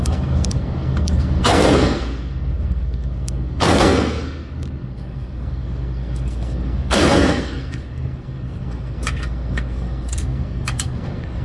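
Three single gunshots at an indoor shooting range, spaced a couple of seconds apart, each with a ringing echo tail. A few faint clicks follow near the end.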